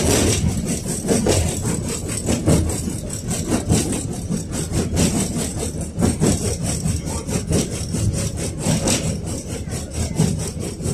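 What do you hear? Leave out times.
KTM-5 (71-605A) tram running along the track, heard from inside the car: a low rumble of the wheels and bogies on the rails with a dense, continuous rattling of the car body.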